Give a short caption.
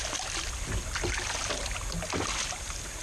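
Steady low wind rumble on the microphone in an open boat, with a few scattered light knocks and taps.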